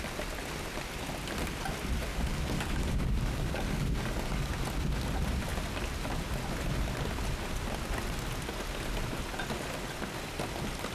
Mont-Saint-Guibert, Belgique - Rain
It's raining since a long time. It's a small storm. Just near a shed, a gutter is dismantled. Drops are falling on a old wheelbarrow.
Mont-Saint-Guibert, Belgium, May 2016